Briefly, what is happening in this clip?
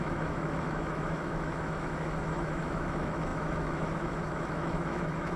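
Steady riding noise from a Lyric Cycles e-bike cruising on pavement: a constant low hum under an even rush of wind and tyre noise.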